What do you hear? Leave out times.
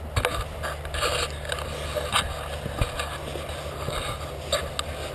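Handling noise as the camera is moved about and rubs against a fabric jacket: rustling and scraping with scattered sharp clicks and knocks.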